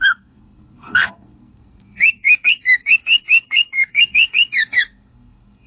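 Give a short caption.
Cockatiel chirping at its reflection in a small mirror.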